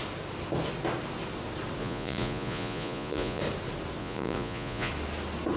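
Hands shaping a small ball of bread dough on a floured bamboo cutting board: soft, irregular taps and knocks against the wood, about seven in all, two of them sharper. The last tap comes as the ball is set down near the end.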